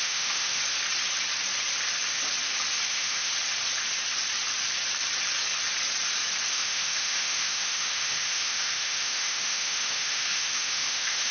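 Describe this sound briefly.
Butterfish pieces shallow-frying in hot oil in a skillet: a steady, even sizzle, the pieces golden brown and fully cooked. A low steady hum runs underneath.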